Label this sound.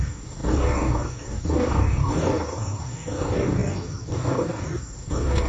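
tiger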